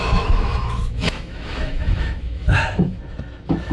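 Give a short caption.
A man panting and breathing hard close to the microphone as he squeezes through a cramped crawlspace, with scuffing of his body against the hull and a couple of sharp knocks.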